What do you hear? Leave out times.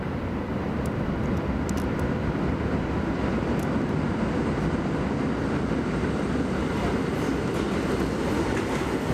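A train of retired R42 subway cars passing on the elevated express track.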